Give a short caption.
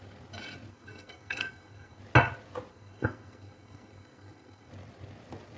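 Chopped onions frying in a pan with a low, steady sizzle, while a spatula knocks and scrapes shredded chicken out of a bowl into the pan, giving repeated sharp clicks and taps.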